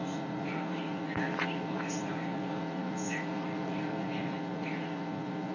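Steady electrical hum, heard as a stack of even tones, with two short taps about a second in, the first louder.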